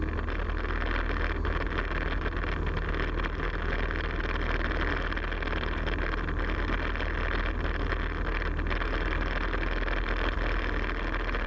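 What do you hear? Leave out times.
A light aircraft's engine and propeller running steadily at high power through the takeoff roll and climb-out, heard loud and droning from inside the cockpit, with air rushing past the canopy.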